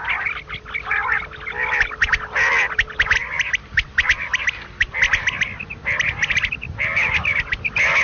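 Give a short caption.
Quails calling without a break: many overlapping, rapidly repeated chirping and squawking notes, with sharp clicks scattered throughout.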